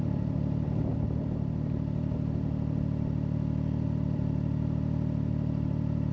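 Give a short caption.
A motor running with a steady, unchanging drone.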